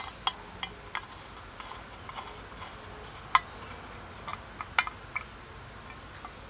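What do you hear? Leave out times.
Light metallic clicks and taps at irregular intervals as the painted metal base plate of a GEC telephone extension bell and small metal parts are handled.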